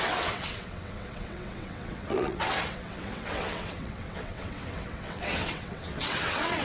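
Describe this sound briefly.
Wet fish being handled and tossed into plastic baskets: a few short rustling, splashing bursts over a steady low hum.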